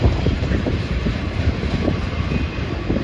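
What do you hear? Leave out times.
Union Pacific mixed freight train's tank cars and boxcars rolling past: a steady rumble of steel wheels on the rails, with irregular clacks and knocks from the wheels and couplings.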